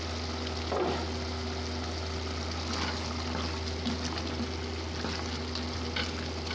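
Camel meat and chopped tomatoes sizzling in their own tomato juice in a pan, stirred with a wooden spoon, with scattered light scrapes and clicks and one louder knock about a second in. A steady low hum runs underneath.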